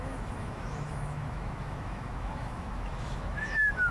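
Steady outdoor background noise with a few faint high bird chirps in the first second and a half. Near the end a loud sharp crack, as a person starts whistling a wavering tone that falls in pitch.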